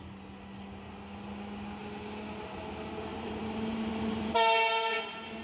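Diesel locomotive approaching at speed, its engine hum and the train's rumble growing steadily louder, with one short blast of the horn about four and a half seconds in.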